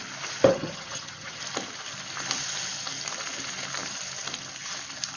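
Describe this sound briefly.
Ground masala paste sizzling in butter in a non-stick pan as it is stirred with a silicone spatula.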